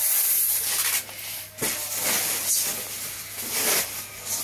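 Intermittent rustling and handling of a monitor's accessories and their packaging: several short scuffs and crinkles.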